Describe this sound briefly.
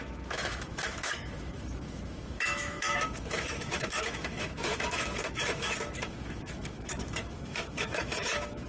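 Thin stainless steel panels of a folding camp stove clinking and clicking together as the stove is unpacked and assembled on a camp table. The clicks come irregularly and in clusters, a few with a short metallic ring.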